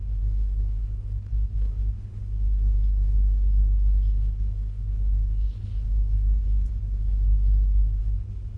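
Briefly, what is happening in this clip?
Steady low rumble with a hum in it, slowly swelling and easing in loudness.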